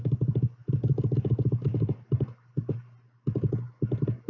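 Rapid tapping and clicking on a computer keyboard, several strokes a second in runs with brief pauses, as presentation slides are skipped through.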